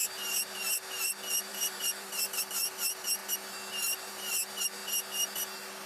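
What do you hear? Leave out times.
Pen-style electric nail drill running with a steady hum.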